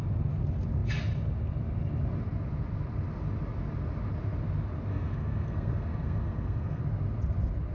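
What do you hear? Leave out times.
Steady low rumble of road and engine noise inside a Hyundai Stargazer's cabin cruising at about 65 km/h, picked up through a phone's built-in microphone.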